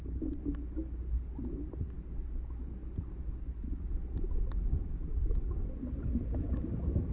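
Muffled underwater rumble of moving water, heard with the microphone submerged, with faint scattered clicks.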